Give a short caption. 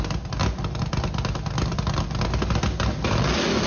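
The Silverado's freshly built 408 cubic-inch stroker V8 is running rowdy on its first start-up, heard at the four side-exit exhaust tips.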